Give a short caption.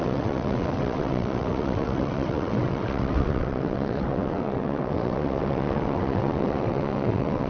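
Steady rush of a fast-running mountain river pouring over rocks and boulders, heard close at the water's edge.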